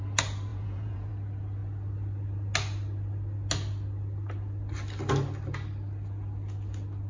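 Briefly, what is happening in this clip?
Sharp plastic clicks of a power strip's rocker switch being flipped off and on several times.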